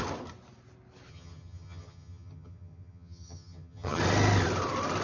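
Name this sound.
sewing machine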